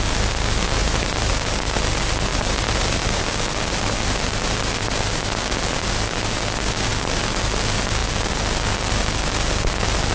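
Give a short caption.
Steady hiss with a low hum and scattered crackles and pops: the empty soundtrack of an old film, with a few louder clicks.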